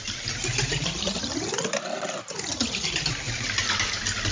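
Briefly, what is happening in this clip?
Wire whisk beating tomato paste into broth in a stainless steel bowl: liquid sloshing with rapid clicking of the wires against the metal.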